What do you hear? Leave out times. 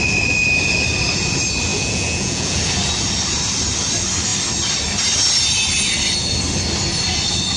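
Covered hopper cars of a freight train rolling past close by: a steady rumble of steel wheels on rail, with high-pitched wheel squeal coming and going in several thin tones.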